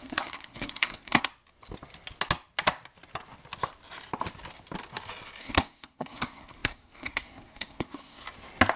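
A circular saw blade's retail packaging being pried and worked open by hand: irregular crinkling with many sharp snaps and clicks.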